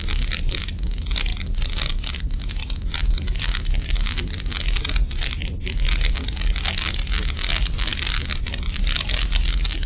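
Car driving on a rough, narrow road, heard from inside the cabin: a steady low rumble of engine and tyres with frequent small rattles and knocks.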